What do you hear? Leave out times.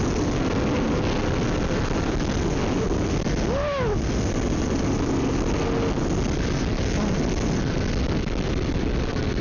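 2018 Yamaha R1 sportbike engine running hard at high speed under heavy wind rush on the rider's microphone. The engine note climbs slowly.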